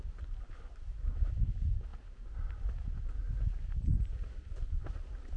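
Footsteps on a dirt trail and the heavy breathing of a hiker puffing on an uphill climb, over a steady low rumble.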